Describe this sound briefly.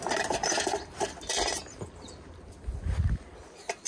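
Metal camp-stove stand clinking and scraping as it is handled and set down on stones.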